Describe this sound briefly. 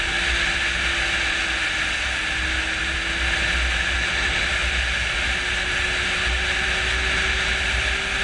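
Snowmobile engine running along a trail at steady speed under a constant rush of noise.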